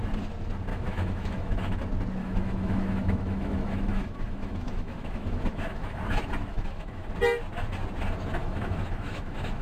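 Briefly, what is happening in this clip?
Steady drone of a Hino RK8 bus's diesel engine and road noise heard from inside the cabin, broken by vehicle horn toots.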